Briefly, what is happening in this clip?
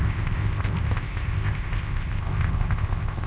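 An e-mountain bike riding a gravel track: tyres crunching over loose stones, with a steady low rumble of wind on the microphone and scattered clicks and rattles from stones and the bike.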